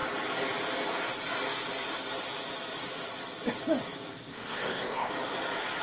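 Gas welding torch (Donmet 132A micro) burning with a steady hiss. About three and a half seconds in there is a brief pitched sound, like a short voice.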